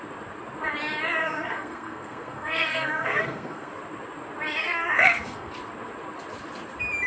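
Rose-ringed parakeet calling: a series of drawn-out, meow-like calls that rise in pitch, about one every two seconds.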